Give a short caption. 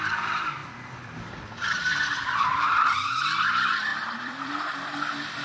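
BMW drift cars sliding on concrete: tyres squealing in long surges while the engines rev up and down again and again.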